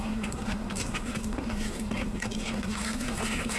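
Close-miked chewing and mouth sounds of a person eating, with small clicks and scrapes from a plastic fork in a takeout container, over a steady low hum.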